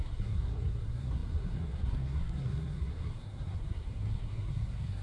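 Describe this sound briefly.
Motorcycle engine idling steadily.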